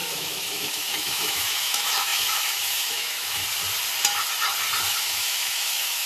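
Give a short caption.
Chicken pieces sizzling in hot oil in a black wok while a spatula stirs them.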